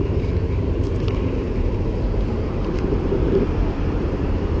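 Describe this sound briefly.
Steady low rumble of traffic and engines around the gas station.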